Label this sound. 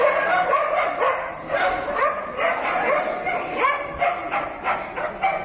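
dog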